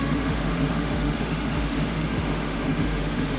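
Steady low mechanical hum with an even hiss over it.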